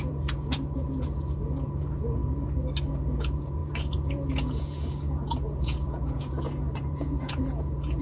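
Close-up chewing and mouth sounds of someone eating fried tilapia and rice by hand: irregular wet clicks and smacks several times a second, over a steady low hum.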